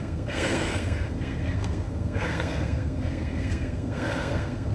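A woman's faint, heavy breathing under exertion, a breath about once half a second in time with repeated dumbbell swings.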